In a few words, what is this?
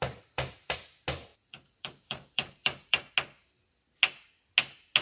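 hammering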